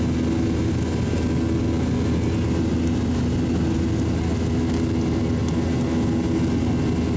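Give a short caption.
Boeing 737-700's CFM56-7B turbofan engines at takeoff thrust, heard from inside the cabin: a steady, loud low drone with a few steady humming tones, running unchanged through liftoff and the initial climb.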